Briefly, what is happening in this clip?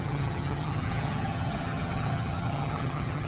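Mahindra tractor's diesel engine running hard at high revs as the tractor drives out of mud and up a dirt ramp.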